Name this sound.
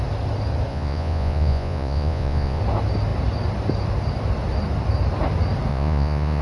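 insect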